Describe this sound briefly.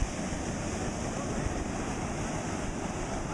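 Ocean surf breaking and washing over the shallows: a steady, even rush of water.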